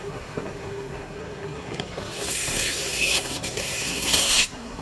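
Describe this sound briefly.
Wood lathe running with a steady hum while a long-handled turning tool cuts into a spinning mahogany blank.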